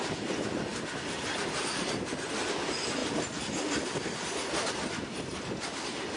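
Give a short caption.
Open-top steel freight wagons of a goods train rolling past close by, their wheels knocking over the rail joints in a continuous clatter on top of a steady rolling rumble.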